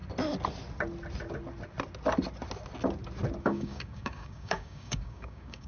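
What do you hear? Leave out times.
Scattered sharp clicks and plastic scraping as long-nose pliers pry at a plastic push-pin harness clip and fingers work the MAF sensor's wiring connector.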